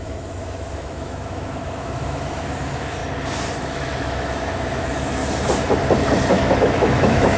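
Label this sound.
freight train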